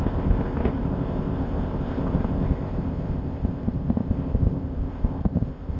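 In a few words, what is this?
wind noise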